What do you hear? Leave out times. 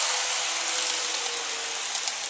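Model train of a JR Kyushu 813 series electric multiple unit running along the track: a steady rolling hiss of wheels on rails with a faint motor hum.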